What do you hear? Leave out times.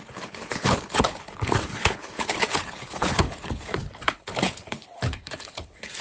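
Cardboard Easter egg box being torn open by hand: a dense, continuous run of ripping, rustling and crinkling crackles.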